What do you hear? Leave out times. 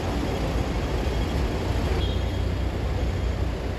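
City street ambience.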